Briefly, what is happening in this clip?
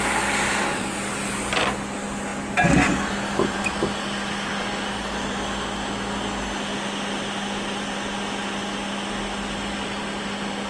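Hot air rework station blowing a steady rush of hot air to reflow solder under a replacement MOSFET on a graphics card board.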